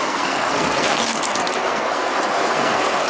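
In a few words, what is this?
water sloshing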